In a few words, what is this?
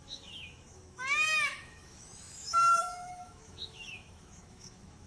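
peacock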